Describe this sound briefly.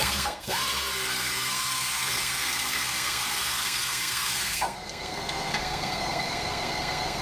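Pneumatic air ratchet removing the bolt of a stock rear camber arm.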